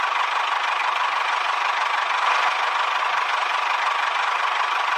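Small electric motor and gears of a toy model tractor running steadily: an even buzz with a faint whine in it.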